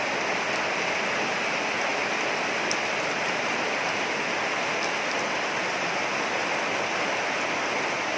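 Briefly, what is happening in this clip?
Steady rain falling on trees and grass, an even, unbroken hiss.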